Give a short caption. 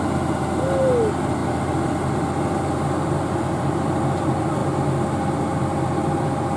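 Komatsu PC200 hydraulic excavator's diesel engine running steadily under load, with a steady whine over it, as it lifts an overturned truck back onto its wheels.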